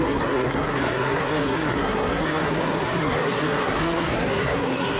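High-performance car engine accelerating hard, its pitch climbing through the gears and dropping back at three quick upshifts. A faint tick comes about once a second.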